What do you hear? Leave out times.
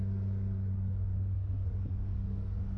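Jump plane's engines and propellers droning steadily, with wind rushing in through the open door, heard from inside the cabin: a loud, constant low hum with a few overtones.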